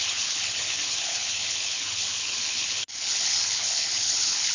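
Masala-coated boiled eggs sizzling steadily in hot oil in a frying pan over a high gas flame. The sizzle cuts out for an instant about three seconds in, then carries on.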